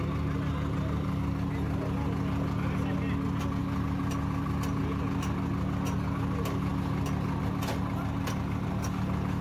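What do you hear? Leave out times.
A diesel tractor engine running at a steady speed with no revving, its low note holding even throughout, under crowd chatter.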